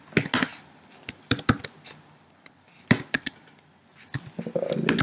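Computer keyboard being typed on: a handful of sharp, separate keystroke clicks at irregular intervals.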